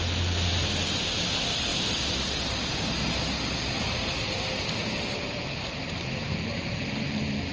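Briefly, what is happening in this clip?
Steady outdoor noise with a low rumble that swells and fades several times.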